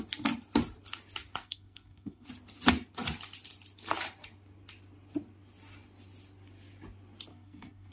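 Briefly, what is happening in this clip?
Packaging being torn open and handled: the outer wrap of a cardboard mattress box tearing and rustling as it is peeled off, and the box's cardboard flaps being pulled open.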